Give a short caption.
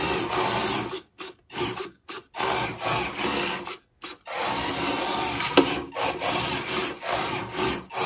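Small antweight combat robot's geared drive motors whirring as it drives across a wooden arena floor, stopping and starting many times in short bursts, with wheels scrubbing on the wood. There are a few sharp knocks.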